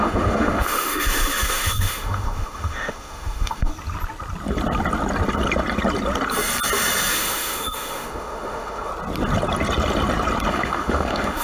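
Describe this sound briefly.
Scuba diver breathing underwater through a regulator.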